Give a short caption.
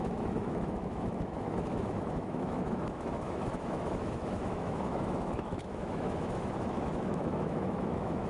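Steady engine and road rumble of a moving car, heard from inside the cabin.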